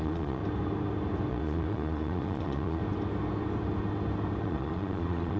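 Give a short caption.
Iveco Tector 6 six-cylinder diesel engine of an Iveco Midirider bus running steadily at a constant engine speed.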